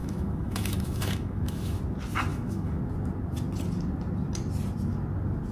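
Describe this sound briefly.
Clear plastic sticker packets crinkling and rustling as they are handled, in short scattered crackles.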